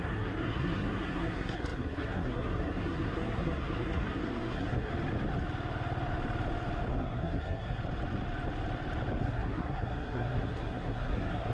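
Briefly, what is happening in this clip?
Steady driving noise of a car moving slowly along a street: a continuous low rumble of engine and road.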